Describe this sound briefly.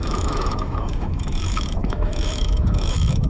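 Spinning reel working under load as a hooked catfish is played on a bent rod: a steady mechanical whirr with a ringing buzz, broken briefly a few times, over low thumps of wind and water.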